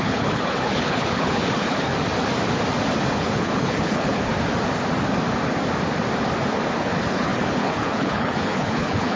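Ocean surf breaking on a beach, a steady, even rushing.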